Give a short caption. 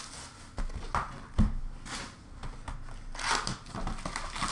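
Upper Deck hockey card pack wrappers being torn open and crinkled by hand, with cards rustling as they are pulled out and handled.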